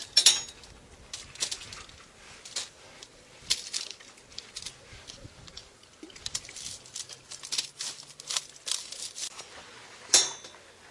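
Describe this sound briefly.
Scattered crackles, scrapes and taps of a bread loaf being handled and torn on a foil-lined plate.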